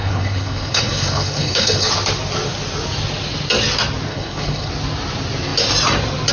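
Food sizzling in a pan while a metal spatula stirs it, with sharp scrapes and taps against the pan every second or so. A steady low hum runs underneath.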